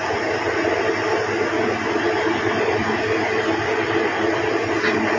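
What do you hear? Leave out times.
Steady background hum with an even hiss, holding two low steady tones, of a small motor such as an electric fan running in the room; no separate knocks or handling noises stand out.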